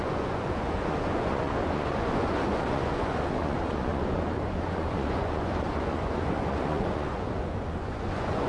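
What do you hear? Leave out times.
Ocean waves washing up a sandy beach.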